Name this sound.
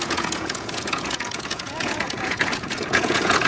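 toy trike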